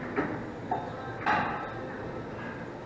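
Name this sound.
pool balls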